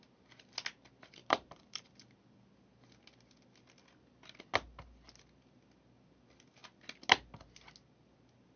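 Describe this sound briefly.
Sports card box and pack wrapping torn and crinkled open by hand, with scattered sharp clicks and a couple of dull thumps from the boxes being handled.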